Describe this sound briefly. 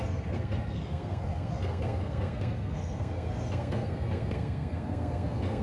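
JR East E231-series electric commuter train pulling out of a platform: a steady low rumble.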